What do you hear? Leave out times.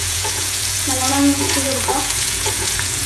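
Sliced shallots and chopped spinach stems sizzling in oil in a non-stick frying pan, stirred with a wooden spatula that knocks and scrapes against the pan now and then.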